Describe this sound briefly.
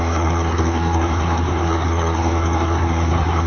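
Minneapolis-Moline GBD tractor's six-cylinder diesel engine running steadily with a deep, even drone as the tractor drives along, heard from the operator's seat.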